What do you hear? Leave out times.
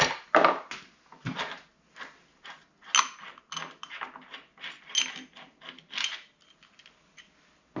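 Metal parts of a masonry saw being handled by hand: an irregular run of clinks, clicks and rattles, with a few heavier knocks spread through, as the saw is readied for its blade.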